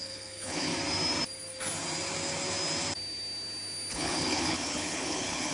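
Vacuum cleaner with a hose running, a steady motor whine over a rush of sucked air. The rush strengthens and weakens several times as the hose is moved while its suction is tried out.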